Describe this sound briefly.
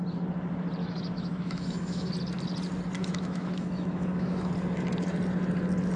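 Small birds chirping in rapid repeated calls.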